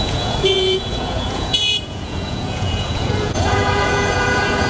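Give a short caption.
Busy street crowd: many people talking over road traffic, with vehicle horns honking in short, repeated toots throughout.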